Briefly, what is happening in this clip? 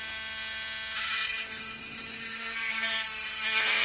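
Small handheld battery rotary tool whirring steadily as its bit drills a hole into hard plastic.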